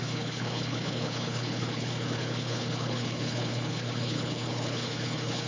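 Sanyo microwave oven running on a heating cycle, with a steady, unchanging low hum.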